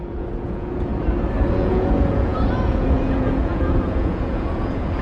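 Indistinct voices of people talking over a steady low rumble, slowly growing louder; no firework bangs.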